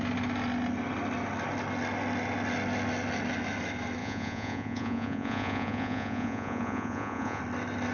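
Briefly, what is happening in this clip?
Wood lathe running with a steady motor hum while a turning tool cuts and scrapes the spinning wood.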